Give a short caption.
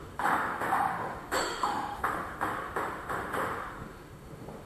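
Table tennis rally.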